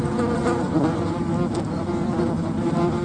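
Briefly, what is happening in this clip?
German wasps buzzing in flight at close range, several wingbeat buzzes overlapping in a steady drone that wavers in pitch as individual wasps move about.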